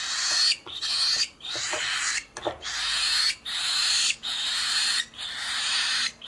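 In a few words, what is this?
cockatiel chick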